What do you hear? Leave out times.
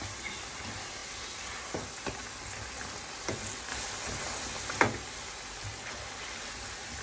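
Glutinous rice flour fritters (badoya) deep-frying in a pan of hot oil: a steady sizzle with scattered sharp clicks.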